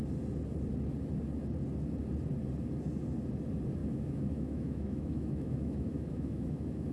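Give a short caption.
Steady low rumble of an Airbus A320-214 in flight heard inside the cabin: its CFM56-5B turbofan engines and the rush of air along the fuselage during the climb out through cloud.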